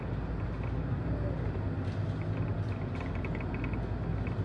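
Scania Kurb Euro 4 city bus's diesel engine running steadily while the bus cruises, with road noise, heard from inside the cabin. Light clicking rattles come and go throughout.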